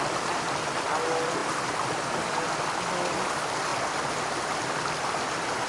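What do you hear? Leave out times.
Shallow creek water running steadily over gravel and rocks, a continuous even rush.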